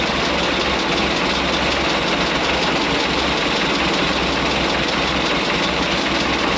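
1927 White dump truck's flathead engine running steadily.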